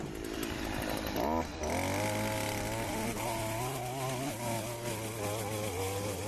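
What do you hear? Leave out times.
Stihl gas string trimmer running at high revs, cutting weeds.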